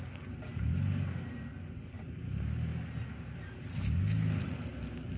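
Toyota Tacoma pickup's engine revving in repeated surges, rising and falling several times as the truck crawls up a rutted off-road trail out of a gully. The surge about four seconds in is the loudest.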